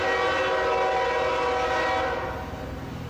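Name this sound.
freight train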